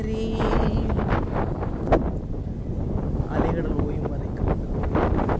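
Wind blowing across the microphone as a steady rumble, with waves breaking on a sandy shore underneath it.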